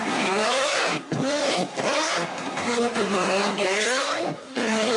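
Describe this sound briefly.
A race car's engine running steadily at a constant speed.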